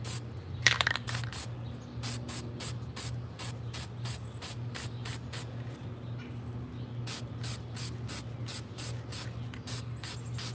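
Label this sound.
spray can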